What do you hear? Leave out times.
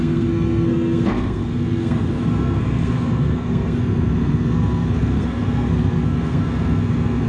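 Case CX80 excavator running steadily, heard from inside the cab, its diesel engine and hydraulic whine rising and falling in pitch as the boom and bucket move. A few sharp knocks sound through it.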